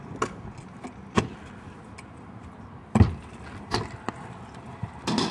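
Stunt scooter wheels rolling on concrete, broken by sharp clacks and thuds of the deck and wheels hitting the ground, the heaviest about three seconds in.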